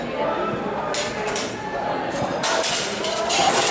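Steel rapier and dagger blades clinking and scraping against each other in a fencing exchange, in bunches about a second in and again through the last second and a half, over a murmur of voices in a large hall.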